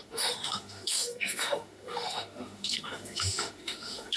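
Close-up eating sounds: irregular crisp crunches of roasted papad mixed with wet chewing and mouth sounds.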